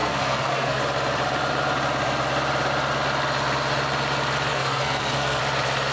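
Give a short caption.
A 1978 Honda GL1000 Goldwing's liquid-cooled flat-four engine idling steadily, with no revving, shortly after being started on choke for its first run after restoration.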